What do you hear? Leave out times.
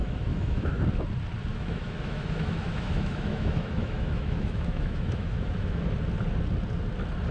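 Steady wind buffeting a bike-mounted camera's microphone over the low rumble of bicycle tyres on asphalt.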